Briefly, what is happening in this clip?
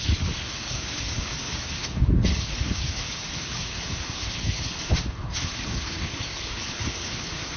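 Compressed-air gravity-feed spray gun hissing steadily as it sprays a rear-projection screen coating onto window glass.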